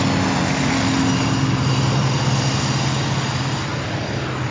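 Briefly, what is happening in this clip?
Cars and trucks driving past on a street, their engines and exhausts running steadily.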